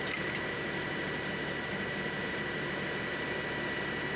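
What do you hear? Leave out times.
Tractor diesel engine running steadily.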